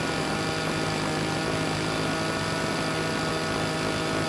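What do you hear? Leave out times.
Maruyama BCS32M 32cc two-stroke brush cutter engine revving.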